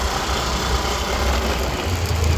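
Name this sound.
vehicle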